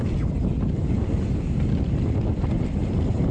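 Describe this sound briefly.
Wind buffeting the microphone and knobby tyres rolling over a dirt trail as a mountain bike descends at speed.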